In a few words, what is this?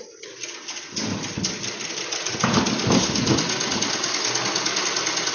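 sewing machine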